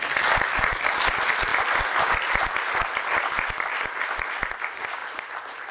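Audience applauding, at full strength within about half a second and easing off gradually toward the end.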